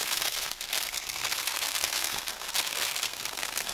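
Clear plastic wrapping bag crinkling continuously as it is handled and pulled open around a fabric headphone case.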